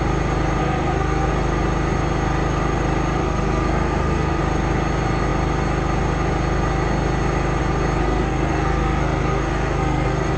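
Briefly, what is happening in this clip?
AEG Lavamat 8000 Series front-loading washing machine in its final spin at top speed, up to 1600 rpm: a steady hum of motor and drum, several constant tones over a rush of air, with no change in pitch or level.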